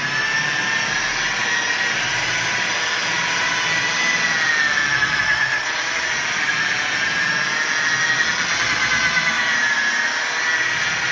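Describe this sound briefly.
Electric rotary polisher running steadily, its buffing pad working compound into a van's painted clear coat; the motor whine wavers slightly in pitch as the pad is pressed and moved over the panel.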